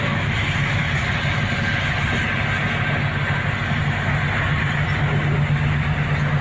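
An engine running steadily, with a short tone near the end.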